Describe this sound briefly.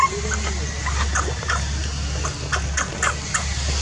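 Short, high-pitched animal calls.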